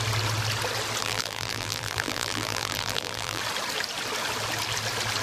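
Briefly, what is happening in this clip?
Shallow creek water running steadily over stones and pebbles, an even rushing trickle.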